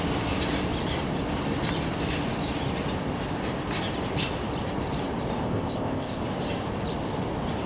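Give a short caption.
Small birds chirping in short, scattered calls over a steady background hum.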